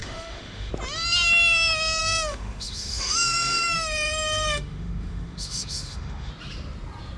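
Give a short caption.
Black-and-white kitten meowing.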